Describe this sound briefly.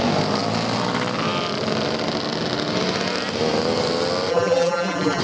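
Several classic two-stroke racing motorcycles revving hard and accelerating away together. Their overlapping engine notes rise and fall in pitch through the gears.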